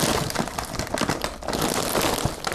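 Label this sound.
chip bag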